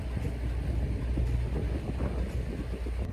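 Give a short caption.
Engine of a small fishing boat running, a steady low drone with some water and wind noise over it.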